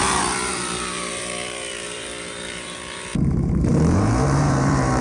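Sport ATV launching down a dirt drag strip and pulling away, its engine note dropping in pitch and fading over about three and a half seconds. Then, abruptly, another quad engine runs loud and close, rising briefly in pitch and then holding steady.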